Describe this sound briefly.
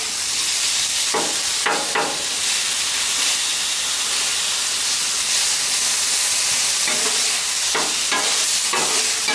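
Thin-cut carne asada and diced potatoes sizzling on a hot Blackstone flat-top griddle, with flat metal spatulas scraping and clacking against the steel cooking surface now and then as the meat is turned and chopped.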